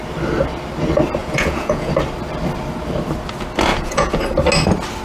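Scattered metallic clicks and clacks of a cast-iron bench vise being closed on a barbecue grill's gas regulator, the handle turned to clamp it. The clicks come sparsely at first and more often and sharper in the last couple of seconds.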